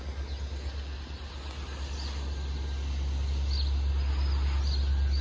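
A low steady rumble that slowly grows louder, with a few short, high bird chirps over it.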